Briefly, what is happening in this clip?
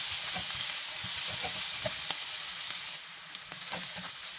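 Strips of meat sizzling in hot oil in a nonstick frying pan, stirred with a wooden spatula.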